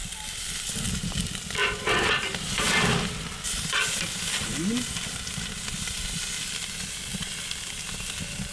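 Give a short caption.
Pepper-crusted beef rump cap searing on a grill grate over charcoal at about 410 degrees, with steady sizzling and crackling as the crust forms.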